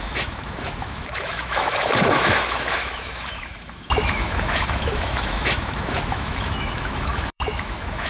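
Dog swimming and splashing through pond water, with a loud splash about one and a half seconds in.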